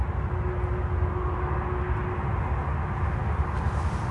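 Steady low outdoor rumble with a faint thin hum about half a second to two seconds in.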